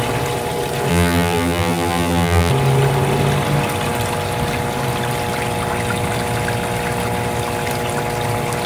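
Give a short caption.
Water running and trickling steadily in a garden koi pond, over a steady hum.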